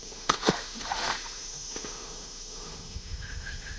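Insects chirring steadily in the background. About half a second in come two sharp clicks and then a brief splash as a released largemouth bass goes back into shallow, weedy pond water. Low handling rumble follows near the end.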